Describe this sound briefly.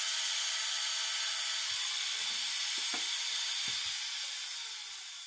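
Low-speed dental contra-angle handpiece spinning a size 6 Peeso reamer, drilling steadily into a tooth's root canal to clear out gutta-percha and widen the post space.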